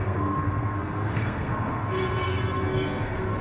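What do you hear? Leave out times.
Steady machinery drone in an ice arena, a constant low hum with a thin steady whine above it.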